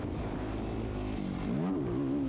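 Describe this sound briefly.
Competition vehicle engine under hard use, its pitch repeatedly climbing and dropping as it revs up and backs off through gear changes.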